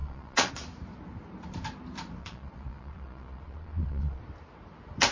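Weihrauch HW110 PCP air rifle being shot from a bench rest: sharp cracks about half a second in and again near the end, with lighter metallic clicks in between as the action is worked. A dull thump comes just before the first crack, over a low steady rumble.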